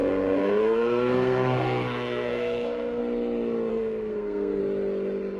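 Engine of a small homemade single-seat rotorcraft in flight. Its note rises about half a second in, then slowly sinks.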